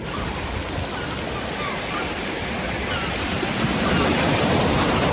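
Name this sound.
ocean waves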